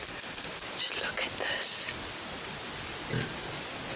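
Whispered speech in short hissy bursts for about two seconds, then near silence with one brief faint low sound a little after three seconds in.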